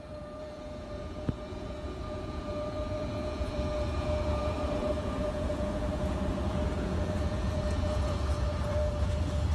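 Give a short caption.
Renfe class 447 electric commuter train pulling out and rolling past, its wheels rumbling and a steady whine from its electrical equipment.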